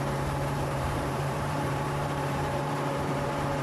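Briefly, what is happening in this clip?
Nissan V8 6x6 logging truck's engine heard from inside the cab, running steadily.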